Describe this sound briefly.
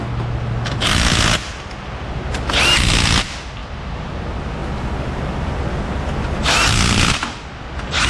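Cordless right-angle power tool running in about seven short bursts, driving the bolts that fasten the CV axle flange to the front differential. A steady low hum sits underneath.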